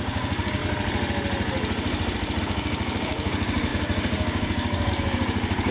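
Yamaha Jupiter Z1's single-cylinder four-stroke engine idling steadily with a fast even beat, just after being started. The engine is being checked for a ticking noise from its front, which the mechanic traces to loose exhaust-valve clearance.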